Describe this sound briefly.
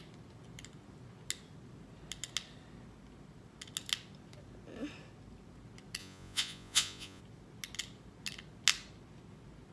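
Small sharp clicks and ticks, coming irregularly, of a fingerboard tool working the screws and metal hardware of a fingerboard truck as it is unscrewed from the deck.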